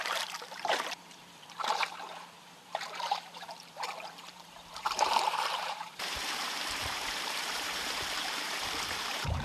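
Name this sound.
wading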